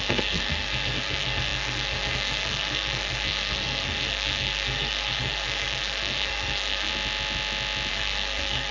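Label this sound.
line noise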